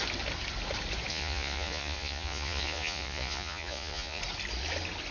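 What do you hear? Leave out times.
Muddy runoff water streaming over rocks and gravel across a washed-out road, with a steady low rumble underneath and small scattered splashes and clicks.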